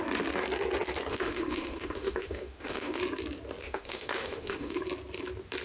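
A small hard toy ball rolling and clattering across a hard floor. It rattles with many sharp clicks and a faint ringing, stops for a moment about two and a half seconds in, then rattles on.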